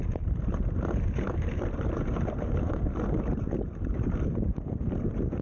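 Mountain bike descending a rough trail at speed: a steady rush of wind buffeting the microphone, with frequent knocks and rattles from the bike over the ground.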